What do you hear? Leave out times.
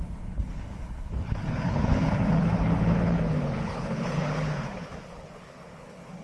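Jeep Grand Cherokee's engine heard from a distance as it drives across snow.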